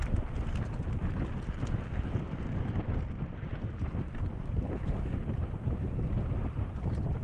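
Wind rushing over the microphone of a camera on a mountain bike descending at speed, mixed with the tyres on a loose dirt and gravel trail and scattered small clicks and rattles from the bike.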